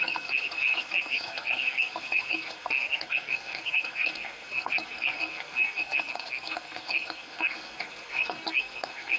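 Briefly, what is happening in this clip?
Frogs calling.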